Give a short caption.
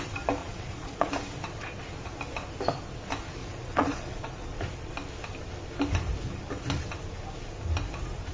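Wooden spatula stirring vegetables in a stainless-steel pressure cooker.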